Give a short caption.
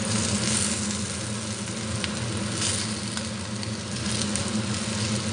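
Bread, egg and melted cheese sizzling in a frying pan, with a few light clicks as a spoon works in the pan, over a steady low mechanical hum.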